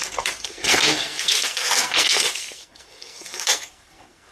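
Steel tape measure being reeled in: the blade scrapes and rattles back into its case for about three seconds, then a single sharp click, likely the hook catching against the case.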